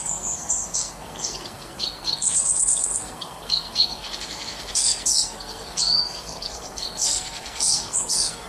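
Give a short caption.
Small songbirds calling and singing.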